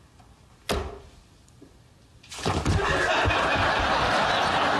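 A single sharp snap about a second in as a laptop lid is shut, then from about halfway a studio audience laughing.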